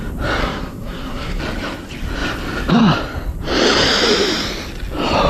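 A man breathing hard and panting, out of breath from heavy exertion, with a short voiced grunt about two and a half seconds in and a loud, longer breath about a second after it.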